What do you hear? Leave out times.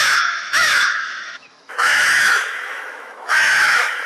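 Crow cawing: runs of about four caws separated by short pauses.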